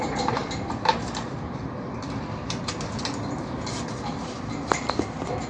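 Small scattered clicks and taps of a green-cheeked conure's beak and claws on the metal wire bars of its cage as it climbs, the sharpest about half a second in and another pair near the end.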